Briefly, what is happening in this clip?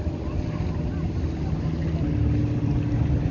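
A boat engine running at a low, steady hum, with wind rumbling on the microphone.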